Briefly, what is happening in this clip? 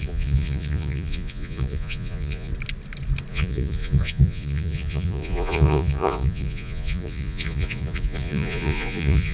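Muffled underwater sound picked up by a submerged camera.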